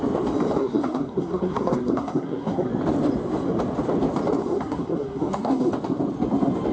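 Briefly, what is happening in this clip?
ScotRail class 385 electric multiple unit running past along the platform: steady running noise from wheels and underframe, with frequent sharp clicks as the wheels pass over rail joints and pointwork.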